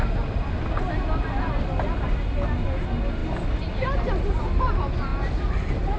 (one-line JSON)
{"title": "Taipei Main Station, Taipei City - in the MRT Station", "date": "2012-11-04 16:32:00", "latitude": "25.05", "longitude": "121.52", "altitude": "12", "timezone": "Asia/Taipei"}